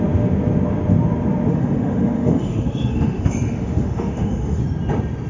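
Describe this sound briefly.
Humsafar Express passenger train rolling slowly into a station and braking. Its wheels and brakes squeal in wavering high tones over scattered clicks on the rails, and the rumble fades as the train comes toward a halt.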